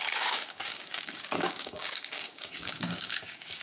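Packaging crinkling and rustling in a string of short bursts as a small cardboard blind box is opened and the foil pouch inside is pulled out and handled.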